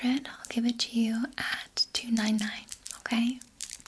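A woman's soft, whispery speech close to the microphone, broken up by small clicks.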